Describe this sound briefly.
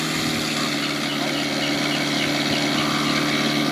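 Scale RC Gipsy Moth biplane model taxiing on grass, its onboard Benedini sound module playing a recorded Tiger Moth engine idling steadily. The hum grows gradually louder as the model approaches.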